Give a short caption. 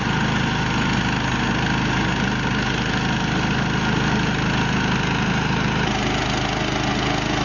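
Engine of a WoodMaxx SM-26e portable band sawmill running steadily while the saw head makes a pass along a log. Its tone shifts abruptly a few times.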